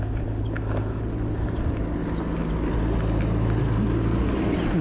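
Steady low rumble of a bike riding along a rough, rocky trail: tyre and wind noise, with a few clicks and rattles near the end.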